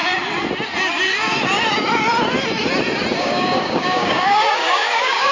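Several 1/8-scale radio-controlled off-road racing cars driving around the track, their motors buzzing and rising and falling in pitch as they rev up and back off.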